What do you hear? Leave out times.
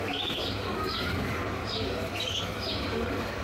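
Small caged finches chirping.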